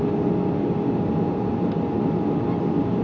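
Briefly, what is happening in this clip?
Airbus A320 cabin noise on the descent to landing: a steady rush of engine and airflow noise heard from a seat over the wing, with two steady hums, one low and one higher, running through it.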